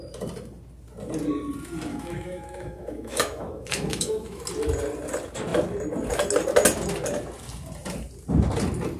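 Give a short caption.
Hands working electrical wires at an overhead metal junction box: irregular clicks and small knocks scattered throughout.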